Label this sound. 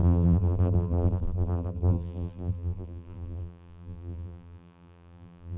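wind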